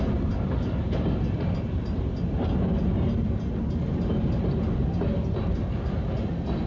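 Freight train of empty trash container cars rolling steadily past a grade crossing, a steady low rumble of wheels on rail with light irregular clicks, heard from inside a car.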